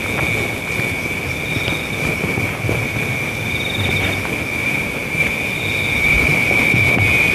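Night insects calling: a steady high trill, with a second, higher pulsing chirp that comes and goes every couple of seconds. Scattered soft knocks from movement through the undergrowth sound under it, the loudest about six and a half seconds in.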